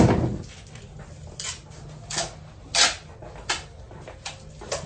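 A sharp knock at the start, then a series of short rustles and clatters, about one every half second to a second, as objects are handled and moved around.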